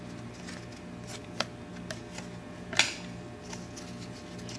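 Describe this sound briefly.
1993 Donruss baseball cards being handled and flicked through one by one, with a few short sharp snaps of card stock.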